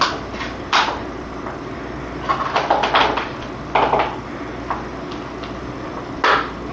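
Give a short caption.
Light, sharp clicks and taps in irregular clusters.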